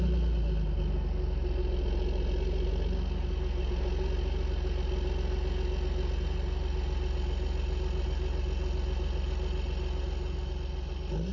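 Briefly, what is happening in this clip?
John Deere 8330's six-cylinder diesel running steadily, heard close up at its exhaust stack.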